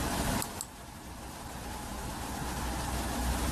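Two quick computer mouse clicks about half a second in, over a steady low background hum.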